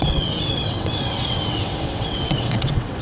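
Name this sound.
golf shot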